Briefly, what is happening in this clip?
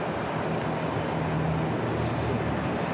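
Steady motor-vehicle and traffic noise.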